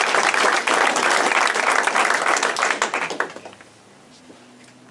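Small audience applauding, the clapping dying away about three and a half seconds in.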